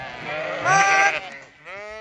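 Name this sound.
sheep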